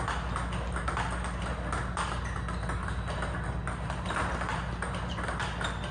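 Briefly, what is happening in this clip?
Table tennis balls in play against a ball-throwing robot: a quick, steady run of sharp clicks as the celluloid-type balls are fed, bounce on the table and are struck by the rubber paddle, over a steady low hum.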